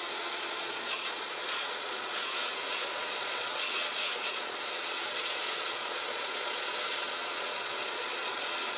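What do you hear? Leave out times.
Corded electric leaf blower running steadily, a high motor whine over the rush of air, blowing straight down onto a flat board.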